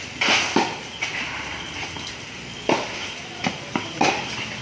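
Tennis rally: a tennis ball struck by rackets and bouncing on the court, heard as a series of sharp pops a second or so apart, the loudest about four seconds in.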